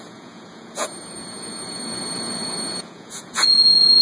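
Knocks on piezo vibration sensors, each setting off a high-pitched piezo buzzer tone. A tap at the start and another about a second in bring on a steady beep that grows louder for two seconds and cuts off. Two more taps follow, and a second, louder and slightly lower beep starts near the end.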